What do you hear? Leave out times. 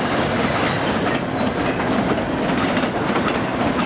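Union Pacific freight train's diesel locomotives approaching, with a high steady whine growing louder.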